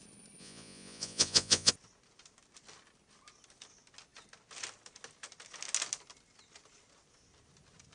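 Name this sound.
tapping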